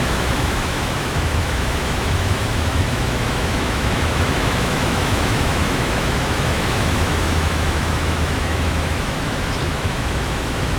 Weekend afternoon late spring, a fresh wind in the poplar trees, drone of a remote sound system
(Sony PCM D50, DPA4060)
Berlin, Germany